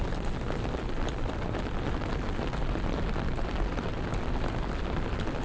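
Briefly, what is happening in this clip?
Steady rain falling on wet stone paving, with many small sharp drop hits close by.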